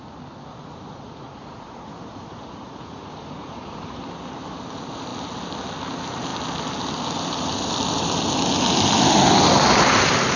Sound effects > Vehicles
tampere car22
automobile, car, vechicle